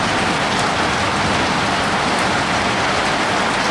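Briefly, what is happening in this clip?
Steady heavy rain falling on wet concrete paving, a dense hiss with many small drop splashes.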